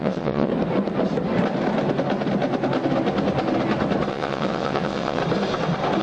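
Marching band playing, its drums beating a fast, steady pattern that blurs into a dense rumble.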